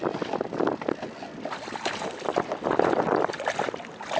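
Wind buffeting the microphone over choppy water, with small waves lapping against the side of a small boat in uneven surges.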